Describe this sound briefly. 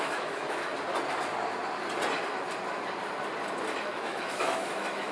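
A wood-chip truck with its high-sided trailer passing close and pulling away: steady tyre and road noise, with a few sharp knocks and rattles from the trailer.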